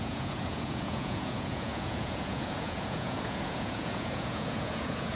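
Waterfall: the steady, unbroken rush of falling water.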